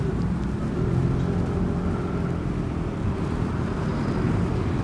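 Steady vehicle engine and road noise in slow, jammed traffic: a low hum with no sharp events.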